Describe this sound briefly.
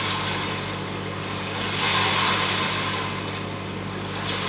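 Steady electrical hum of a reef aquarium's pumps.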